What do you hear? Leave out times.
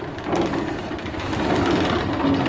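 Steel mesh gate of a Cram-A-Lot vertical baler being handled.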